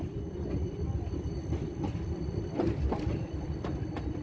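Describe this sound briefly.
Passenger train running along the track, heard from on board: a steady rumble of wheels on the rails with a high wheel squeal, and an occasional click.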